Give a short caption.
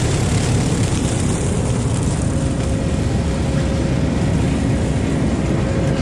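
A steady machine drone with a few steady tones inside a potato harvester's cab.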